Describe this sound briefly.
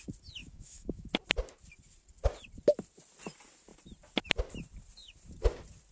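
Thin wooden rolling pin knocking and tapping against the board as thin flatbread dough is rolled out: about ten sharp, irregular knocks. A chicken clucks, with faint high falling peeps.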